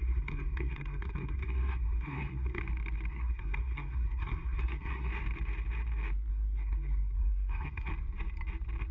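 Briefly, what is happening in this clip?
ATV engine running steadily at trail-riding pace, heard from a camera mounted on the quad, with the side-by-side ahead adding its own engine sound.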